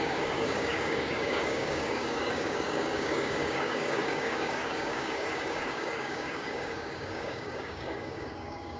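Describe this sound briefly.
Gas blowtorch burning with a steady hiss as its flame heats an aluminium motorcycle crankcase, the heat that expands the bore so a needle bearing can be fitted.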